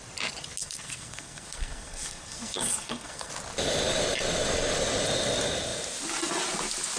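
Metal tongs and forks clinking and clattering in a few sharp knocks, then a rushing noise for about two seconds near the middle before more light clatter.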